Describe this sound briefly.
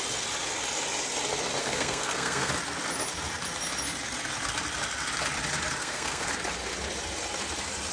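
Tinplate model steam locomotive ME70/12920 running on tinplate track: a steady mechanical whir of its motor and gearing with the rattle of wheels on the rails.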